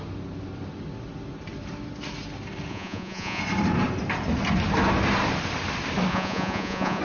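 Excavator diesel engine running steadily. About three seconds in, a large concrete wall slab breaks and collapses with a long crunching crash of concrete and rubble that lasts about four seconds and dies down near the end.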